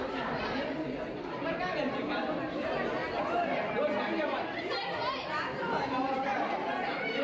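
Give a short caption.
Many people talking at once in a steady din of overlapping chatter, with no single voice standing out.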